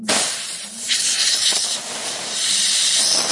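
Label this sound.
compressed air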